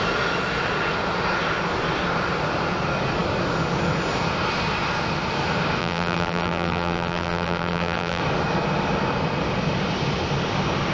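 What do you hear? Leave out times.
Airbus A321 jet engines running at taxi power as the airliner rolls past, a steady loud jet rumble and whine.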